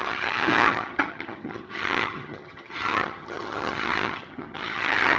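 Hand sanding of a wall: sandpaper rubbed over the surface in repeated rasping strokes, roughly one a second, smoothing it before painting.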